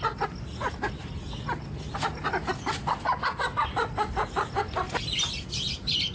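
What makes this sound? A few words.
chicken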